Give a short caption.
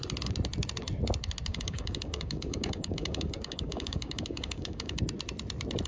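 Fishing reel being cranked steadily, its gears giving a rapid, even clicking, as a hooked burbot is reeled in on a bent rod.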